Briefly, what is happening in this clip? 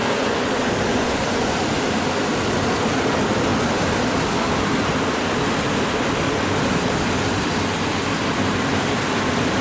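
Train running through the station, a loud steady rush of rolling noise.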